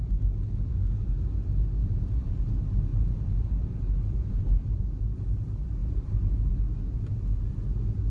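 Car driving, heard from inside the cabin: a steady low rumble of engine and tyre noise.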